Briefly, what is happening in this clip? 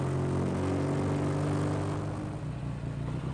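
BSA A65 650 cc parallel-twin motorcycle engine running on the road.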